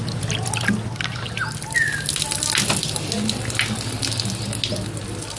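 Hands washing Bombay duck (lote fish) in water in a metal bowl: splashing, dripping and sloshing as the soft fish are squeezed and turned. A steady low hum runs underneath.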